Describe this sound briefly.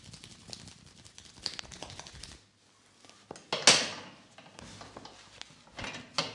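Hands massaging a head, fingers rubbing and tapping rapidly through the hair and over the scalp, a dense stream of small crackling taps.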